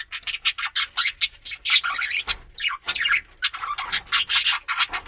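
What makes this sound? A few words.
budgerigar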